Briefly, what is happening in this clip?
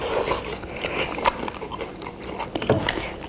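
Several people biting into and chewing sauce-glazed roast chicken legs close to the microphones, a dense run of bites and chews.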